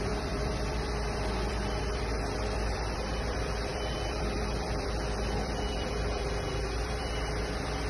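Aerial ladder fire truck's engine running steadily with a low hum while its boom and rescue basket move.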